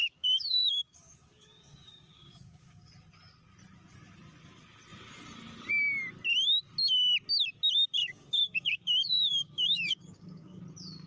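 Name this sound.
magpie-robin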